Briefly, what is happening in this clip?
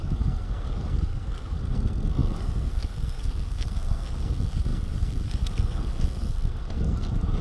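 Wind rushing over the microphone of a camera on a road bicycle moving at about 15 mph, a steady low rumble, with a few faint ticks.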